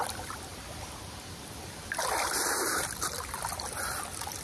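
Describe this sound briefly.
River water flowing steadily.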